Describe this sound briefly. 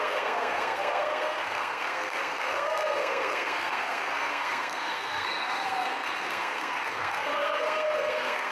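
Concert-hall audience applauding steadily.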